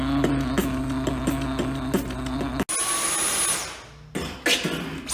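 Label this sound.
beatboxing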